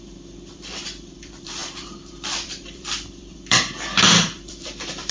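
Plastic cling film pulled off its roll and torn off, with crinkling plastic rustles and two louder swishing rips late on.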